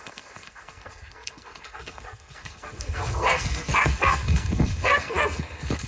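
A dog panting close up in a few short, uneven breaths from about two and a half seconds in, over a low rumbling thud of movement.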